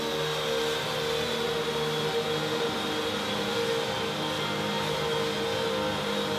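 Electric belt sander with an 80-grit belt running steadily over timber floorboards: a constant motor whine over the rasp of the belt on the wood.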